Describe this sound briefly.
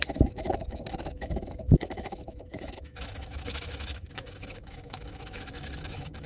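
Hand carving gouge cutting and scraping into wood in short, irregular strokes that come in bursts.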